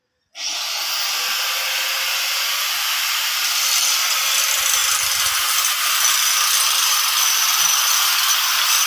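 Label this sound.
metalworking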